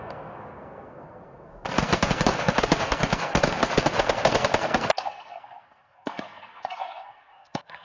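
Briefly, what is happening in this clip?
Automatic gunfire in long runs of rapid shots, broken off abruptly several times.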